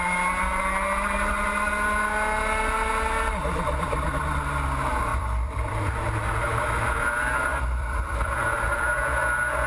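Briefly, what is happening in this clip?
Two-stroke racing kart engine heard onboard at full throttle. Its pitch climbs steadily on the straights and drops sharply as the driver brakes for corners.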